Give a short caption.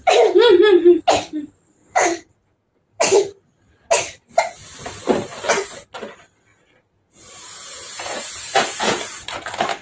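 A rubber balloon being blown up by mouth.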